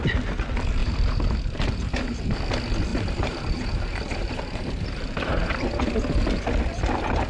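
Mountain bike descending a rough trail: wind buffets the action-camera microphone in a steady low rumble, with the rattle and knocks of the bike over roots and rocks throughout.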